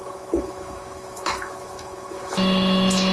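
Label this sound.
hum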